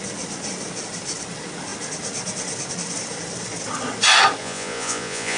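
Dry pastel stick scratching faintly on thin paper in quick small strokes, with one short, louder rasp about four seconds in.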